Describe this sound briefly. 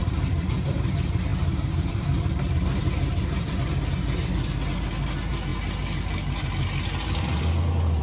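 Cammed 5.3 V8 of a Chevrolet Silverado running on open headers, heard from inside the cab: a loud, harsh exhaust note while pulling away and driving slowly.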